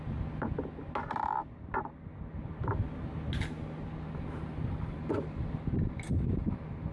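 Hands working a coolant hose connector loose in a car's engine bay: scattered clicks, knocks and scrapes of plastic and metal parts, over a steady low hum.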